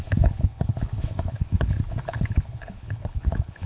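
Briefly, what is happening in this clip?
Handheld-camera handling noise and footsteps: irregular low thumps, clicks and rustling.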